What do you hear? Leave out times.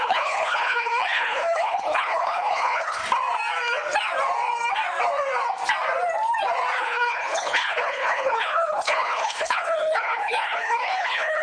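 Dogs whining, howling and yipping without pause in an excited greeting. The calls are high and wavering, broken by short sharp yips.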